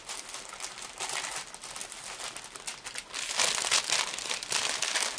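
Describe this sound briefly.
Clear plastic kit bag crinkling and crackling as it is handled and opened.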